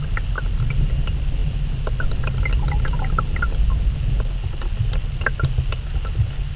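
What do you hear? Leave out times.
Muffled low rumble of moving water picked up by an underwater camera's microphone.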